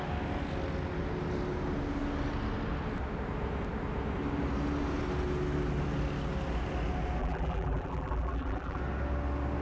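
Steady road traffic noise from cars, vans and trucks driving by on a busy highway, with engine hums that come and go, as heard from a moving bicycle.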